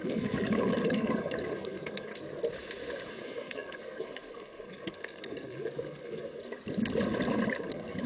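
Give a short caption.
Scuba diver breathing through a regulator underwater: a short hiss on each inhale.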